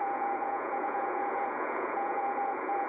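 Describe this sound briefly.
Morse code CW marker from the KSM maritime coast station on 16.914 MHz shortwave, heard through an Icom IC-R8500 receiver: a single steady tone keyed on and off in dots and dashes over loud band hiss.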